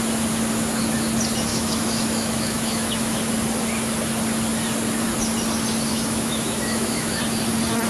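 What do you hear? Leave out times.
Nature ambience of buzzing insects: a steady insect drone and a high insect trill, with scattered bird chirps.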